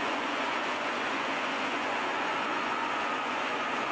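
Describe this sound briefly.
Sapporo Municipal Subway Namboku Line 5000 series rubber-tyred train running between stations, heard from inside the car.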